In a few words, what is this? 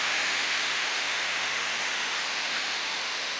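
waterfall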